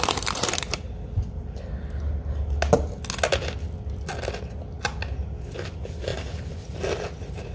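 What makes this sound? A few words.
food wrapper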